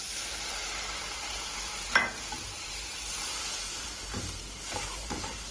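Onion-tomato masala sizzling in a non-stick kadai as water is poured in, then stirred with a metal slotted spatula scraping the pan. A sharp knock comes about two seconds in, with a few lighter clicks near the end.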